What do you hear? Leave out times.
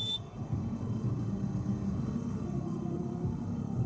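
Car engine and road noise heard from inside a taxi's cabin in slow city traffic.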